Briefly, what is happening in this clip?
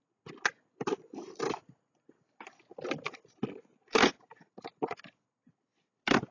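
Packaging handled and opened by hand: irregular crinkling and rustling with several sharp snaps.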